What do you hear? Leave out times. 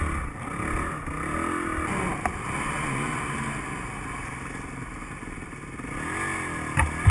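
Dirt bike engine running at modest revs, its pitch rising and falling as the throttle is worked over a rocky trail, with clatter from the bike over the rocks.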